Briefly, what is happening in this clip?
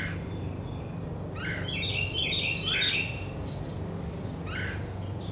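Wild songbirds singing.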